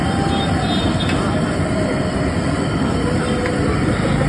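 Steady low roar of a high-pressure gas burner firing under a large wok, with a few faint thin tones from the street mixed in.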